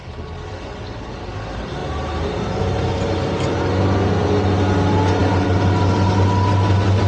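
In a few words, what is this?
outboard motor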